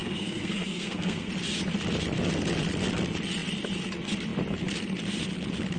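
Wind rushing and buffeting over a bicycle-mounted action camera's microphone, with the steady hum of tyres on pavement, while riding at speed.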